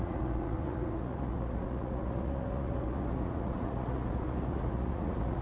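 BMW M340i Touring's turbocharged inline-six running under way, heard inside the cabin with road noise as a steady drone; its pitch dips slightly about a second in.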